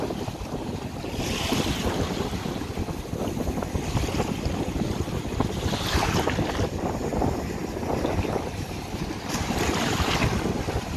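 Wind buffeting the microphone, with ocean surf breaking against a lava-rock wall and washing up the sand in three hissing surges.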